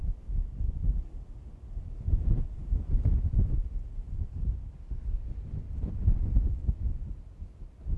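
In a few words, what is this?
wind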